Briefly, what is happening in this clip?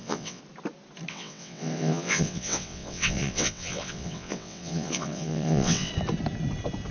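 Handling noise of casting and reeling in a chatterbait from a small john boat: scattered clicks and knocks of the reel and gear against the boat over a low rumble.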